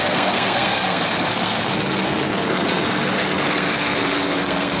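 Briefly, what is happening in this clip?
Engines of several dirt-track stock cars running hard at race speed, loud and continuous, their pitch rising and falling as the cars pass and go round the turns.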